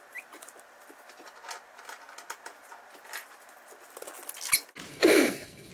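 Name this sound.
toddler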